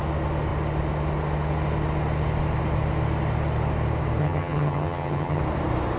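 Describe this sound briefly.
Diesel semi trucks pulling trailers driving past in convoy: a steady low engine drone with tyre and road noise, its pitch and mix shifting a few times as one truck gives way to the next.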